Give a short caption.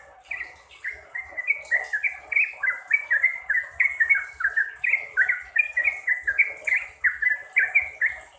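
Yellow-vented bulbul (trucukan) singing.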